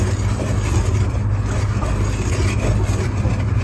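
A whisk stirring dry cake ingredients (flour, sugar, baking powder and salt) in a glass bowl, a soft continuous scraping and rubbing, over a steady low hum.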